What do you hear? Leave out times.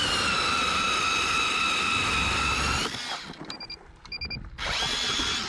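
Power ice auger drilling through the ice.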